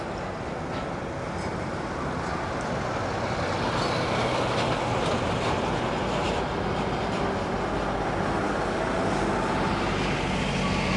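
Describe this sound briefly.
Road vehicle noise: a steady rumble of engines and tyres.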